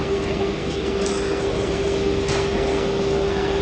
Epicentr, Zaporiz'ke Hwy, . Dnipro, Ukraine - Epicentr [Dnipro]
27 May 2017, 10:00